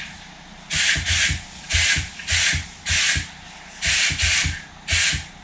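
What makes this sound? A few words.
spray gun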